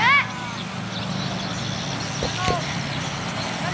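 Footballers' short shouted calls across the pitch, one right at the start and another at the end, with a couple of brief knocks around the middle, over a steady low engine-like hum.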